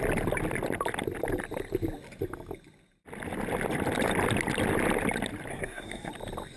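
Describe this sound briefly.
Scuba regulator exhaust: a diver breathing out in long bubbling bursts, with short quieter pauses for each in-breath.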